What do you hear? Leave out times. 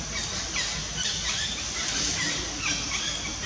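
Outdoor animal ambience: scattered short, high chirps over a steady high hiss.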